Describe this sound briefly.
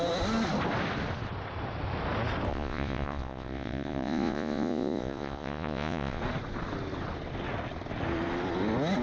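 Motocross bike engine heard onboard, revving up in pitch and dropping back again and again as the rider accelerates between turns and jumps, over a steady rush of wind on the microphone.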